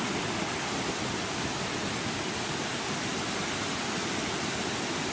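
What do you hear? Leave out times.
River water spilling over a low weir: a steady rush of falling water.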